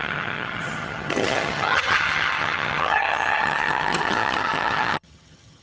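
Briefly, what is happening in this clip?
Ambient sound of an indoor softball practice.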